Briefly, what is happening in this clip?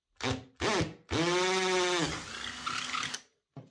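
Cordless drill boring a hole through the plastic back casing of a toy cassette player.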